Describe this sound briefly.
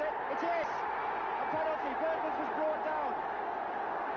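Large football stadium crowd cheering and shouting, a steady dense roar of many voices.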